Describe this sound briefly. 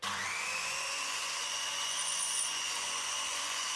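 A few clicks.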